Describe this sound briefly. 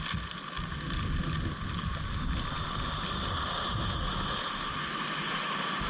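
Wind buffeting the microphone in uneven gusts, over a steady faint hum.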